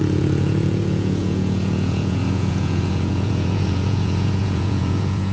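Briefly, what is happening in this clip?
Engine of an open-sided passenger vehicle running steadily on the move, heard from the passenger seat.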